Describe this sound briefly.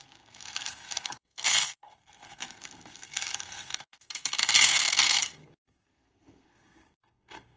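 Hard wax beads rattling and clattering as a metal scoop digs into a drawer of them and pours them into a metal wax-warmer pot. The sound comes in a run of separate bursts with short pauses between.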